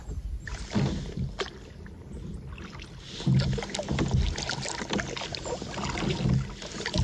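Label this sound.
kayak paddle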